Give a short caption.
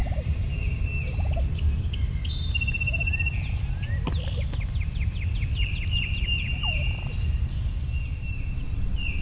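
Wild turkeys gobbling again and again, each gobble a quick rattling run of notes, over a steady low rumble.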